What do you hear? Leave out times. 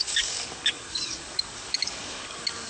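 Birds calling: a dense chorus of short, quick chirps and downward-sweeping notes, overlapping throughout.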